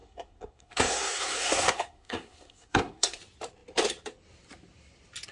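A 12-volt cordless drill-driver whirs for about a second, backing out a small screw from a projector's lamp door. It is followed by several sharp plastic clicks and knocks as the lamp module is worked loose and lifted out.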